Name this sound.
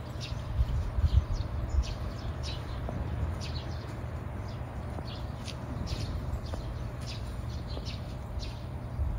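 bird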